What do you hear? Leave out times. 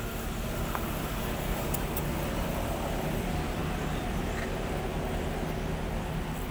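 Steady outdoor background noise with a low, even hum and a few faint clicks.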